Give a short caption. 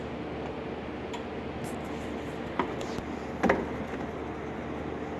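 A few light metallic clicks and clinks from front brake pad hardware being handled at the caliper.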